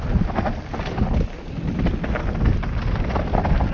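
Mountain bike tyres rolling and skidding on loose, dusty dirt, with constant rattling knocks from the bike over the rough ground and a heavy wind rumble on the microphone.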